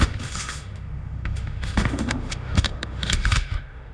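Handling noise: rustling and scattered clicks and taps as a handheld camera is moved against clothing and things are handled in a workshop, over a steady low hum.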